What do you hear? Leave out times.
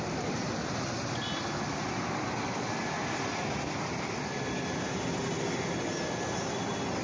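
Gas cylinders on a burning truck exploding.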